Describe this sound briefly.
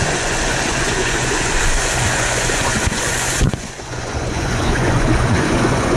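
Small mountain waterfall pouring over rocks right beside the microphone: a steady, loud rush of falling water.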